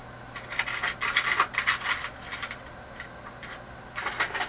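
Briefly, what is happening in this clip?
Small parts and objects being handled on a workbench: rustling and light clattering in several bursts, over a steady low hum.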